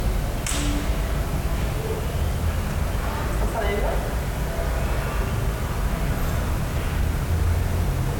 Ascolto il tuo cuore, città. I listen to your heart, city. Several chapters **SCROLL DOWN FOR ALL RECORDINGS** - Saturday afternoon without passages of plane in the time of COVID19 Soundscape
"Saturday afternoon without passages of plane in the time of COVID19" Soundscape
Chapter LXXI of Ascolto il tuo cuore, città. I listen to your heart, city.
Saturday May 9th 2020. Fixed position on an internal (East) terrace at San Salvario district Turin, sixty days after (but sixth day of Phase 2) emergency disposition due to the epidemic of COVID19.
Start at 2:59 p.m. end at 4:00 p.m. duration of recording 01:01:00
Provincia di Torino, Piemonte, Italia, May 2020